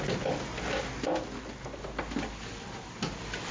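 Scattered light clicks and knocks of scooter body parts and fasteners being handled during assembly, the sharpest knock just under one and a half seconds in.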